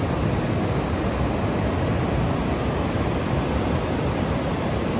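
Steady rushing of a river flowing over a rocky bed below, an even noise with no breaks.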